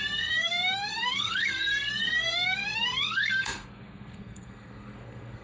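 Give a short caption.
Emergency alarm horn-strobe sounding a slow whoop tone.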